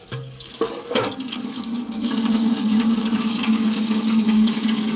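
Tap water running in a thin stream into a shallow metal pan, splashing steadily with a low ring from the metal; two knocks about a second in as the pan is set down on the concrete floor. The splashing gets louder over the first two seconds, then holds steady.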